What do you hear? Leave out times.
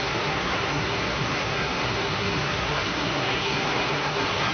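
Car engine idling steadily under a broad hiss.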